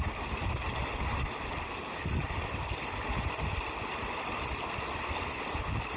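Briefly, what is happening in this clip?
Floodwater rushing loudly through a fish ladder, with uneven low rumbles.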